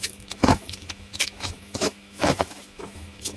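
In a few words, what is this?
handling noise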